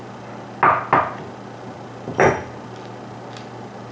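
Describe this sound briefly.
Small metal parts of a Tippmann 98 paintball gun clinking together as they are handled: two quick clinks.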